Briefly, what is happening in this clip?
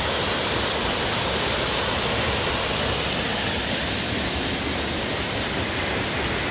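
A small waterfall of two streams pouring over a rock ledge into a pool, making a steady, loud rush of falling water. The tone shifts slightly a few times.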